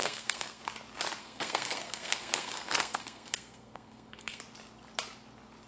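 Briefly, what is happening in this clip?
Foil-lined potato chip bag crinkling in short bursts of rustling as it is handled and turned over.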